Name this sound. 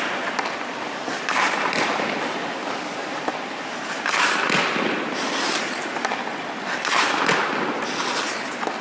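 hockey shot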